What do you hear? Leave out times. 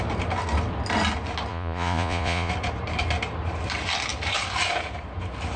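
Small decorative pebbles rattling and clinking as they are scooped by hand from a terracotta pot and poured through a paper scoop onto the soil of a small potted succulent.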